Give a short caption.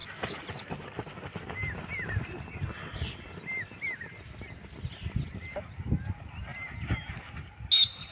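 Outdoor ambience with small birds chirping repeatedly, broken by two short, sharp, loud blasts.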